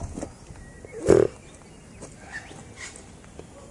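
Male koala giving one short, loud grunt about a second in, with a fainter sound just before it.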